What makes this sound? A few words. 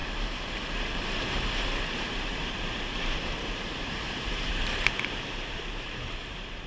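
river rapid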